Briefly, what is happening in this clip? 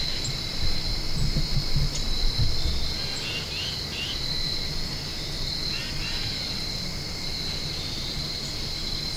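Chorus of insects in a grassy field: a steady high-pitched chirring.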